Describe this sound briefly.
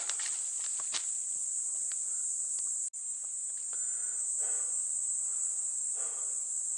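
A steady, high-pitched chorus of insects such as crickets runs throughout.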